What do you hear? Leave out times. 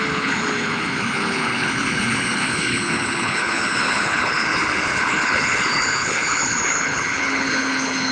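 Pirna GT028 gas turbine spooling down: a whine that falls slowly in pitch over a steady rush of air through the engine.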